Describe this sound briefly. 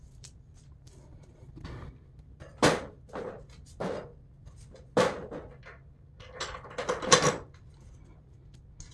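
Steel bolts and nuts clinking and knocking against the steel frame of a folding hitch cargo rack as they are fitted through its joint bracket by hand. A series of separate sharp clinks and knocks with short rattling clusters.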